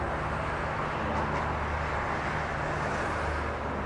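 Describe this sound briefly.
Diesel locomotive engine of a slow-moving freight train, heard from a distance as a steady low hum under a broad outdoor hiss.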